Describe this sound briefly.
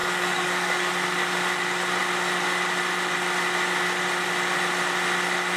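A few light clicks and knocks.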